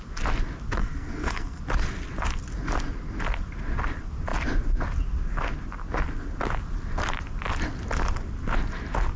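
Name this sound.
footsteps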